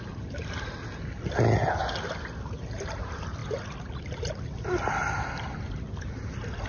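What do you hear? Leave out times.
Shallow water lapping and trickling at a sandy shoreline, low and steady.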